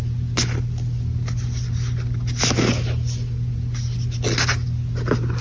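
Coloring book pages being handled and turned: a few short paper rustles and slides, about four in all, over a steady low hum.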